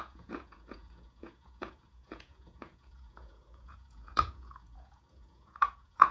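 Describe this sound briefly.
Lump of dry Uighur yellow edible clay being bitten and chewed close to the microphone.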